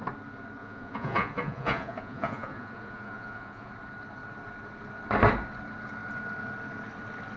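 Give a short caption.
Cookware being handled on a gas stovetop: a few clusters of sharp knocks and clatters.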